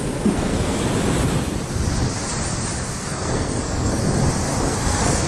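Class V whitewater rapids rushing, loud and steady, heard from a kayak in the middle of the rapid, with water crashing over the bow and onto the microphone. A brighter splashing hiss builds from about one and a half seconds in.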